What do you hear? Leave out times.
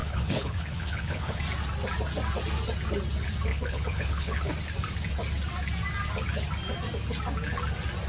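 Water trickling and lapping in a shallow frog pen, over a steady low hum.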